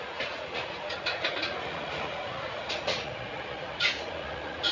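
A metal spatula scraping and clanking against a wok in irregular strokes, about seven in all, over a steady rushing roar from the wok's gas burner and the food frying.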